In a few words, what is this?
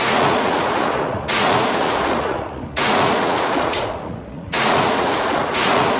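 pistol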